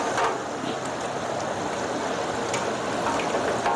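Chili paste sizzling and bubbling in a wok as pieces of fish go in, with a few short clicks and scrapes of a metal spatula against the wok.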